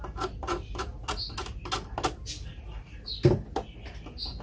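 Irregular light clicks and ticks, a few a second, from a thin tool working glue into the loose neck joint of a cello, with one louder knock about three and a half seconds in.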